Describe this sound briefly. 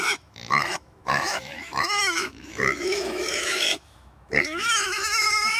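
Black pigs grunting.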